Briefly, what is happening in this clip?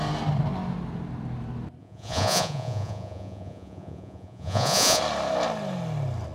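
BMW E92 M3's S65 V8 through a straight-piped titanium exhaust with cat deletes and an X-pipe: first running steadily under way, rising in pitch as it accelerates.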